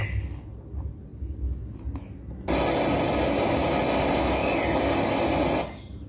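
Car audio amplifier channel suddenly passing sound to its speaker as a loud steady hiss of static about two and a half seconds in, cutting out briefly and coming back. It comes as the volume potentiometer's pins are bridged with pliers, showing that the signal is blocked at that potentiometer, whose wiper no longer contacts the carbon track.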